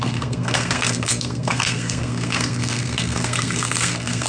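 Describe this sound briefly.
Plastic water bottles crinkling and crackling in irregular bursts as several people squeeze them while chugging. A steady low hum runs underneath.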